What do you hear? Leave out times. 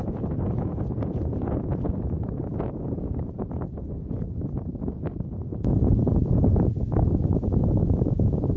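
Wind buffeting the camera microphone.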